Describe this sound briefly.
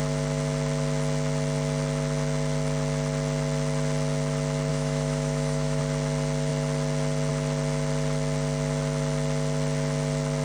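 Steady electrical mains hum: a constant low buzz with several fixed overtones over a faint hiss.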